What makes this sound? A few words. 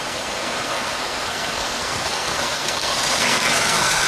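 model train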